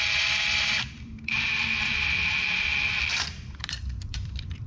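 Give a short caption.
Cordless drill driver with a deep socket spinning a nylock nut up a stainless steel screw.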